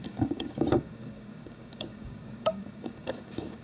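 Scattered light clicks and taps as rubber loom bands are stretched and placed onto the plastic pegs of a Rainbow Loom, the loudest cluster about a second in.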